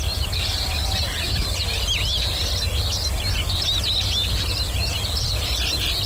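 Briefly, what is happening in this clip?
Birds chirping over a faint low rumble.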